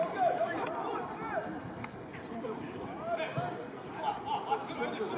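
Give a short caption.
Several voices calling and shouting across a football pitch during play, overlapping and rising and falling throughout.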